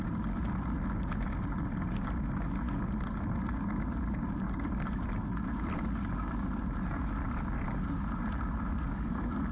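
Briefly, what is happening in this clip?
Wind buffeting the microphone of a riding mountain biker's action camera, with the bike's tyres rumbling over a dirt road and scattered small clicks and rattles.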